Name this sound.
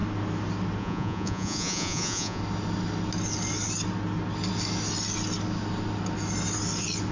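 whetstone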